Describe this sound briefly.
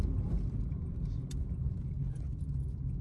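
A moving car heard from inside the cabin: a steady low rumble of engine and road noise, with scattered light clicks and rattles.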